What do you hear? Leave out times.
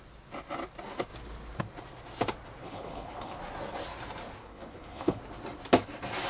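Pocketknife blade slitting packing tape on a cardboard box in short scraping strokes, with the box rubbing and knocking as it is handled.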